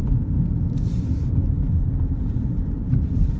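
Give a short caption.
A car driving along a country road, heard from inside: a steady low rumble of engine and tyres on the road surface, with a few short hissy bumps now and then.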